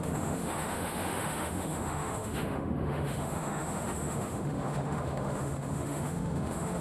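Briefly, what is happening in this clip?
CF Moto 850 quad's V-twin engine running at a fairly steady pitch while riding along a sandy dirt track, with wind rush on the microphone.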